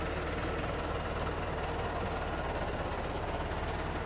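Tractor's diesel engine running steadily, heard from inside the cab, with a fast, even low throb.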